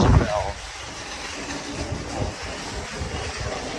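Flip-flop footsteps on a concrete floor with phone handling knocks, over a steady low rumble.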